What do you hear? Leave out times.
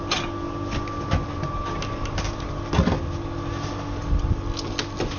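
Occasional sharp knocks and clinks of block-laying work, concrete blocks and a trowel being handled.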